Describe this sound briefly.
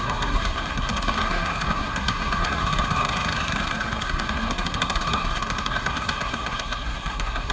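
Motor scooter engine running steadily while riding at low speed, with a steady low rumble underneath.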